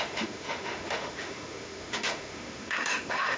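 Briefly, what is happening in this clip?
Handheld butane torch blowing its flame onto charcoal briquettes with a steady roar.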